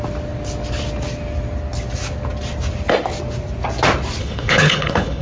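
A single sharp knock about two and a half seconds in, then a few shorter clatters and rustles near the end.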